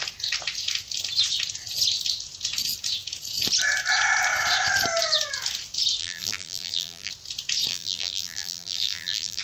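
A rooster crowing once, a single call of about two seconds a little before the middle, falling in pitch at its end. Short high ticks and rustles run throughout.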